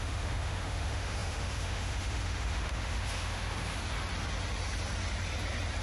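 A vehicle running with a steady low rumble and road or engine noise. There is a single sharp click near the end.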